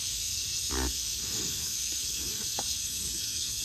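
Steady high chirring of an evening insect chorus, with a short low grunt about a second in.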